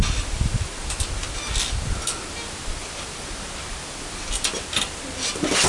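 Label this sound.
dog claws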